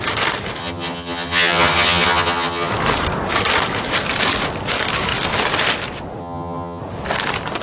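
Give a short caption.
Paper crinkling and rustling in irregular bursts.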